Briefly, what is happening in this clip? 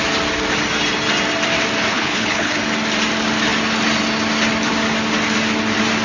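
Horizontal hydraulic baler for cardboard running.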